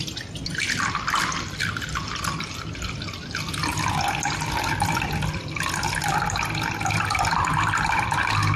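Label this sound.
pouring water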